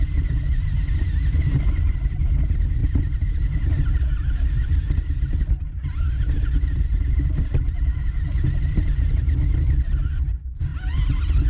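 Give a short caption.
Electric motor and gears of a 1:18 four-wheel-drive RC car driving over grass, heard from a camera on the car: a whine that wavers up and down with the throttle over a heavy low rumble.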